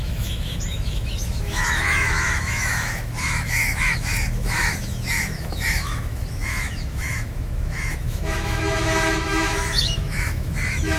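Crows cawing over and over in short calls, followed about eight and a half seconds in by a held, steady-pitched tone lasting about a second and a half.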